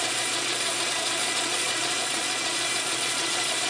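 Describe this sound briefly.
A few light clicks.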